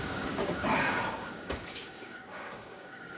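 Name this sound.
swim ergometer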